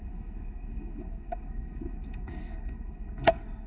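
Person drinking seltzer from an aluminium can: faint swallows over a steady low wind rumble on the microphone, with one sharp click about three and a half seconds in.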